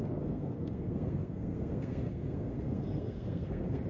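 Steady wind buffeting the microphone, with waves washing against the rocky shoreline underneath.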